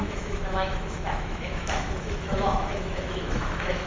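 Speech, with a steady low rumble underneath.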